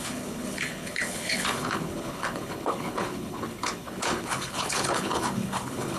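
Light plastic clicks and taps as a stopper strip is handled and pushed into its slot in a plastic baby walker base, with one sharper click about four seconds in.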